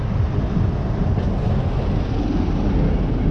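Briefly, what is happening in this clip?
Steady street traffic noise: a city bus's engine and tyres coming up the road, over the general rumble of passing vehicles.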